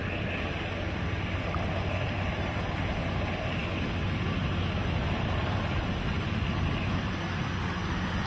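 Vehicle driving on a rough road: a steady engine and road rumble with some wind noise, unchanging throughout.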